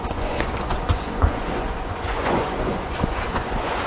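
Typing on a laptop keyboard: irregular, fairly quiet key clicks over room tone.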